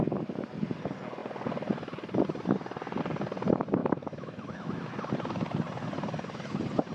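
Helicopter in flight, its rotor chopping steadily, with irregular louder thumps.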